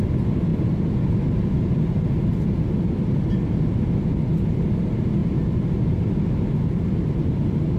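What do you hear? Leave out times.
Steady cabin noise of a Boeing airliner at cruise: the engines and airflow as a low, even roar that does not change.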